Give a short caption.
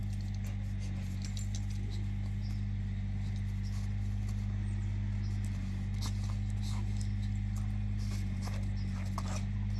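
Two dogs play-fighting.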